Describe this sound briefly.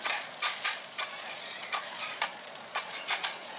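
Wagyu beef tenderloin sizzling on a hot teppanyaki griddle: a steady hiss with dense sharp crackles and spits of fat.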